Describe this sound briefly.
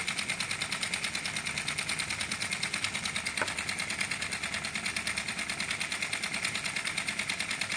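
3D-printed plastic model steam engine running on compressed air, with a rapid, even pulsing of exhaust air. It slows from about 1,100 to under 700 rpm.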